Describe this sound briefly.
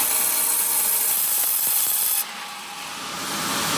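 Band sawmill running and cutting coconut logs.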